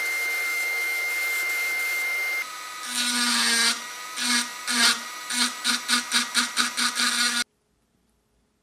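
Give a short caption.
Sandblasting.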